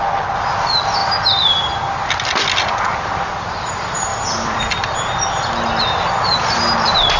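Wire mesh and a wooden cage frame rattling and clacking as they are handled, with two bursts of clattering, about two and a half seconds in and again near the end. Birds chirp in the background with short falling calls.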